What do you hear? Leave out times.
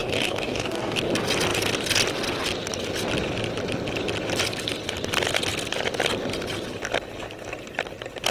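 Mountain bike riding over a rough trail: a steady rolling noise from the tyres on grass and dirt, with sharp knocks and rattles of the bike and camera mount over bumps.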